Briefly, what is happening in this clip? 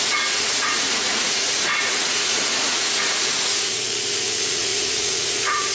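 Self-serve car wash pressure-washer wand blasting water onto small parts on a concrete floor.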